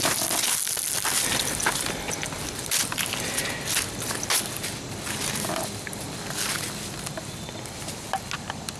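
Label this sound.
footsteps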